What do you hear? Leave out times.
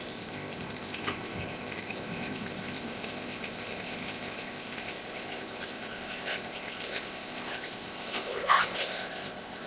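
Spinach and beef frying in a metal pot with a steady sizzle, being bhuna before stock goes in, while a metal spoon stirs and scrapes against the pot in scattered clicks.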